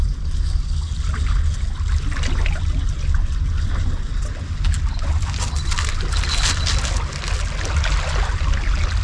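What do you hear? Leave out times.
Water splashing and sloshing at the rocks as a hooked bass is played in to the water's edge.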